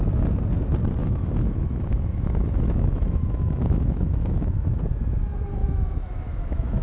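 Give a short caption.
Heavy wind buffeting on the microphone while riding a Harley-Davidson LiveWire electric motorcycle.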